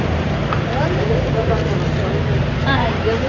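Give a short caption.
Street traffic with a steady low engine rumble and faint voices.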